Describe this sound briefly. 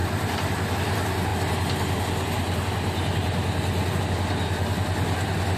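Rice combine harvester's diesel engine running steadily, a low, even drone that does not change.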